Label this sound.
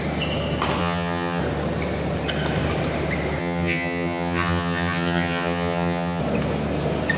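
badminton shuttlecock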